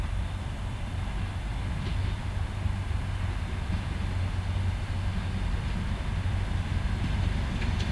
Train Passing By Slow Medium Speed R to L
Multiple takes of a train passing by.